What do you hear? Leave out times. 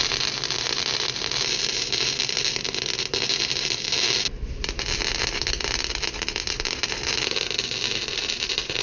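Wire-feed (MIG) welder arc crackling steadily in long beads.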